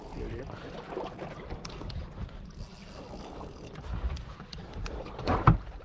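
Wind and water noise on a small fishing boat, with faint voices in the background, and two heavy knocks near the end, less than a second apart.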